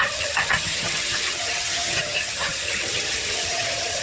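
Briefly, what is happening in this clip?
Chicken strips and scrambled egg sizzling steadily in a nonstick frying pan.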